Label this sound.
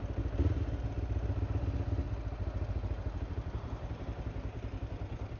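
motorcycle engine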